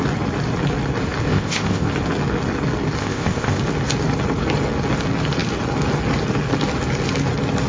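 Steady rushing background noise, with a few faint crinkles and ticks from a sauce packet being torn open and squeezed over food.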